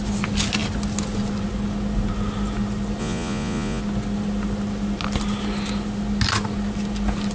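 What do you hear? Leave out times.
A handful of scattered sharp clicks and taps as a small circuit board and hand tools are handled and set down on a cutting mat during soldering.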